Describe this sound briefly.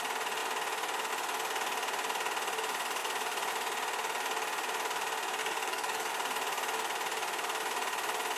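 8 mm film projector running: a steady mechanical whir with a constant hum that does not change in level or pitch.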